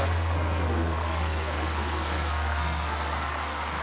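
A vehicle engine idling, a steady low hum under a constant hiss, with faint voices in the background.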